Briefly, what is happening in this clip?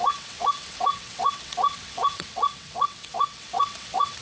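White-breasted waterhen (ruak-ruak) calling.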